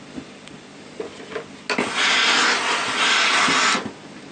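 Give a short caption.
Tefal Effectis GV6720 steam generator iron in use.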